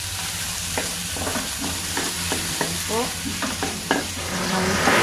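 Shrimp, onion and garlic sizzling in a wok while a wooden spatula stirs them. The spatula scrapes and knocks against the pan in short strokes, about three a second, from about a second in until near the end.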